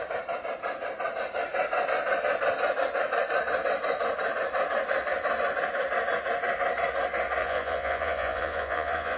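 G-scale model streamlined double Hudson Garratt steam locomotive running along a garden railway with a freight train: a steady, rapid rattling hum of its motors and wheels on the track.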